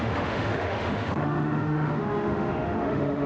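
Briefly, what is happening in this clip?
Roller coaster trains running on their tracks, a steady rumble with riders' screams, changing abruptly several times.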